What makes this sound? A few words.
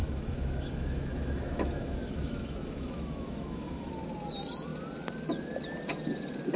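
whine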